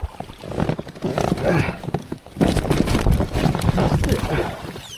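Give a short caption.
A large pike, about 5–6 kg, thrashing and splashing at an inflatable kayak while the angler struggles to get it aboard, with irregular knocks and the rustle of waterproof clothing against the hull.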